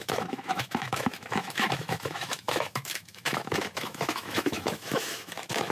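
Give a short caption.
Cardboard shipping boxes and packaging being handled: irregular crinkling, rustling and small knocks.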